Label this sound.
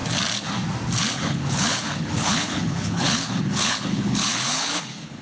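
truck engine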